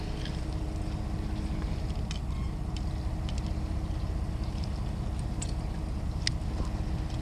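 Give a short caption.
Fishing boat's engine running with a steady low drone, with a few sharp clicks scattered over it.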